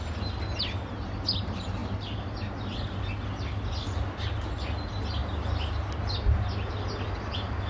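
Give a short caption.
Small birds chirping in short, scattered calls.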